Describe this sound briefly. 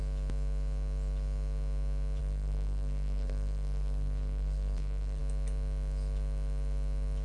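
Steady low electrical mains hum with a stack of even overtones, unchanging throughout, with a few faint ticks.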